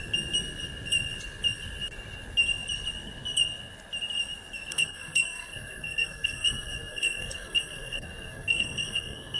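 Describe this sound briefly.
A steady, high-pitched insect trill, cricket-like.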